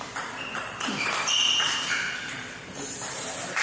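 Table tennis rally: the ball clicks sharply off paddles and table, about three hits a second, each with a short ringing ping. A louder rush of noise starts near the end.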